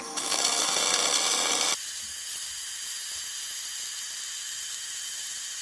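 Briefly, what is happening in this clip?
Wire-feed arc welding with dual shield (gas-shielded flux-cored) wire.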